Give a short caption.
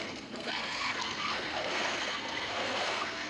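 Continuous rustling and scuffing of someone moving through bankside brush and vegetation on foot, with scattered small clicks.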